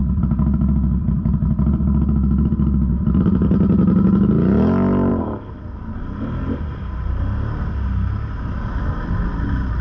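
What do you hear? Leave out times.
Can-Am Renegade ATV engine running under load through deep muddy water, its note rising and falling with the throttle.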